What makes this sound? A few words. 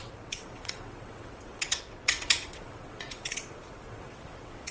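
torque wrench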